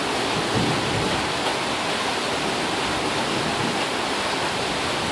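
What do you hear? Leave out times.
Steady rain shower falling: an even, unbroken hiss of rain with no thunder.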